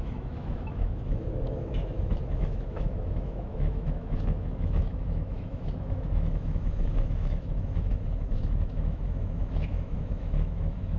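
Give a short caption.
Steady low rumble of wind buffeting the microphone and rolling noise from a moving bicycle.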